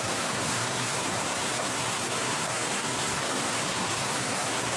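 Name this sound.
creek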